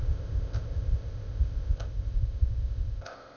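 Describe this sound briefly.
Monsoon thunderstorm.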